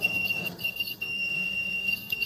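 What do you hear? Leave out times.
Piezo buzzer on a homemade continuity/component tester giving a steady high-pitched beep each time the probes make contact, showing the circuit is closed. It sounds on and off several times.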